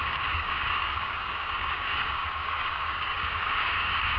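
Steady wash of small waves breaking on a sandy shore, with a low wind rumble on the microphone.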